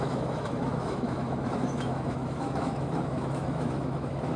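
John Deere super stock pulling tractor's diesel engine idling steadily while hooked to the sled, a deep even rumble with no revving.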